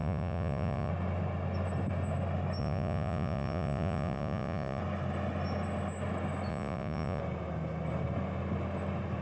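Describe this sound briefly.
Shantui DH13 crawler bulldozer's diesel engine running steadily under load as it pushes soil with its blade; the engine note dips briefly a couple of times.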